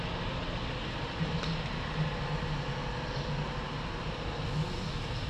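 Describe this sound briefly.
Bus engine idling steadily, with a low hum and a faint steady tone, and faint voices in the background.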